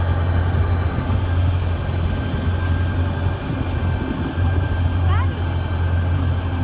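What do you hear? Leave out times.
Tractor engine pulling a hay wagon, running with a steady low drone, mixed with wind noise on the microphone.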